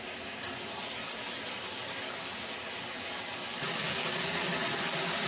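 Water pouring into the tub of a Whirlpool direct-drive top-load washer as it fills on the regular cycle: a steady rushing that gets louder about three and a half seconds in.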